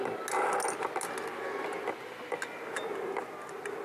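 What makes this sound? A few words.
carabiners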